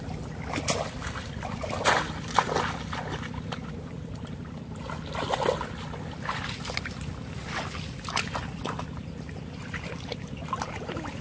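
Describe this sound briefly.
Shallow muddy water sloshing and splashing as people wade through a flooded rice paddy and push a woven fish trap down into the water, in short scattered splashes over a steady low rumble.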